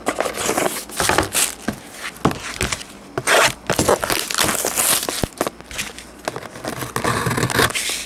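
Plastic shrink wrap crinkling and tearing in irregular rustles as it is cut with scissors and pulled off a sealed trading card box.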